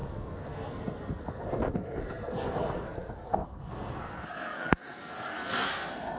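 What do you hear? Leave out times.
Rushing sea water and surf picked up by a GoPro in the water, muffled and dull, swelling and easing with the waves.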